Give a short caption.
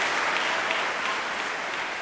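Concert-hall audience applauding, the clapping dying away steadily.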